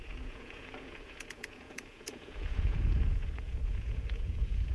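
Wind buffeting the camera microphone over the hiss of mountain-bike tyres rolling on a gravel trail, with a few light clicks about one and a half seconds in. The wind rumble eases early on and grows louder again about two and a half seconds in.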